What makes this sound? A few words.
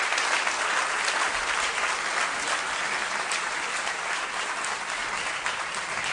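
applause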